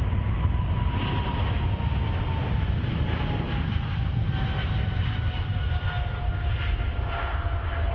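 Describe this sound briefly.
Airliner passing close by: a steady engine roar with deep rumble and a thin engine whine that slides down in pitch as the aircraft goes past.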